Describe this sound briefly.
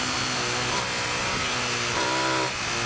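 Motorcycle engine heard from a camera mounted on the bike, pulling hard up through the revs and dropping back again and again as it accelerates out of corners and shifts gear, over steady wind and road noise.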